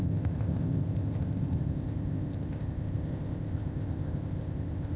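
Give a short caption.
Car driving on a sandy track, heard from inside the cabin: a steady low rumble of engine and tyres.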